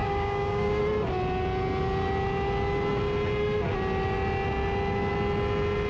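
Onboard sound of an F1000 formula car's 1000 cc motorcycle-derived engine accelerating hard along a straight, its pitch climbing slowly and dropping sharply at two upshifts, about a second in and about three and a half seconds in, over steady wind and road noise.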